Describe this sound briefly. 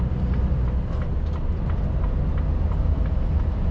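Volvo FH 500's 13-litre six-cylinder diesel engine running on the road, heard from inside the cab with steady tyre and road noise. The engine note shifts a few times along the way.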